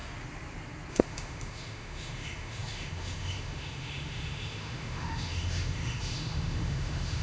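Small birds chirping and twittering over a low steady rumble. Two sharp clicks come about half a second and a second in.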